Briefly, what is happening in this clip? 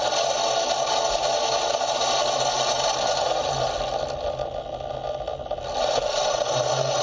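Electric-motor drive rig running under power on pavement: a motor hum that drifts up and down in pitch over rattling of the frame and road noise from the small wheels.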